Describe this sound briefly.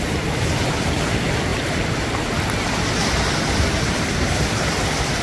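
Small sea waves breaking and washing over black volcanic basalt rocks along the shore: a steady surf rush.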